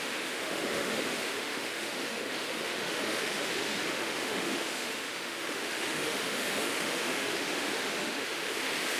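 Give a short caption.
Ocean surf breaking and washing up a sandy beach.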